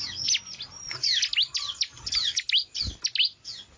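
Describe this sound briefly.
Bar-winged prinia (ciblek) singing: long runs of quick, high, downward-sweeping chirps in rapid bursts, broken by short pauses, with a few faint knocks.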